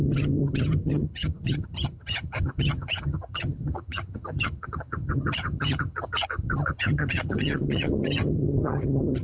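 Chukar partridge calling: a fast run of short clucking notes, about five or six a second, over a low rumbling noise.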